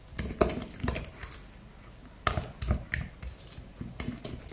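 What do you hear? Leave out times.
Silicone spatula stirring and folding thick cake batter in a glass bowl.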